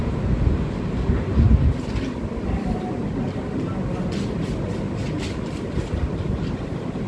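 Steady low rumble of classroom background noise, with a quick run of light clicks about halfway through as the laptop is worked, keyboard or mouse.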